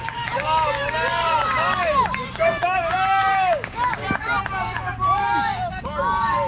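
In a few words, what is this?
crowd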